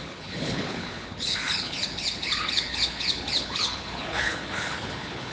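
Birds calling: a fast run of high, short chirps, about six a second, begins near one and a half seconds in and lasts about two and a half seconds, with a few lower, separate calls before and after it.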